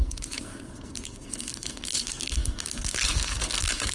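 Foil wrapper of a 2017 Panini Diamond Kings baseball card pack being torn open and crinkled in the hands. The crackling starts about halfway through and is loudest near the end.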